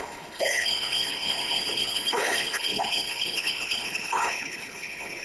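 A wooden stick knocking and scraping on rock as an Asian black bear picks it up and handles it: four sharp knocks, the first and loudest about half a second in, over a steady high-pitched hum that starts with that first knock.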